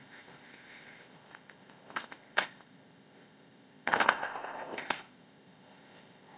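Lego pinsetter mechanism working: two sharp plastic clicks about two seconds in, then a burst of plastic clattering and clicking around three and a half seconds in that lasts about a second.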